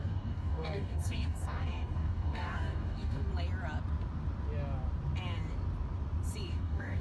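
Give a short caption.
Steady low drone of a Chevrolet van's engine and tyres at highway speed, heard from inside the cabin, with conversation over it.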